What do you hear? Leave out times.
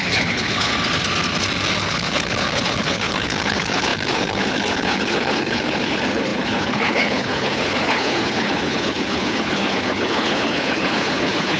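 Several diesel freight locomotives running past, engines rumbling and wheels clicking over the rail joints.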